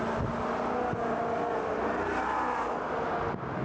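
Steady motor-vehicle engine noise whose pitch slowly drifts, with a few sharp firework bangs over it, the loudest about three and a half seconds in.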